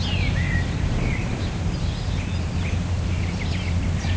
Countryside Birds Lambs Rhos Wales April 8am
All recorded whilst staying in a converted barn in Rhos, Wales. Recorded at 8am. Recorded on my Zoom H4N, there maybe some wind noise in places and maybe a very high flying jet, but mostly it is just the sound of nature. There is a nearby stream in the background too. These are the original uncompressed untreated files.
Hope it is useful to someone
Ambiance, ambience, ambient, atmosphere, bird, birds, birdsong, Countryside, evening, farm, field, field-recording, lambs, nature, sheep, spring, starling, Wales